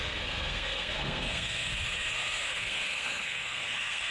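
Angle grinder grinding a ceramic tile: a steady gritty hiss, with a low rumble underneath that drops away about three seconds in.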